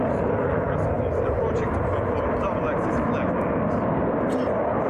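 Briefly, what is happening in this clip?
F-16 fighter jet's engine roaring continuously through a display manoeuvre.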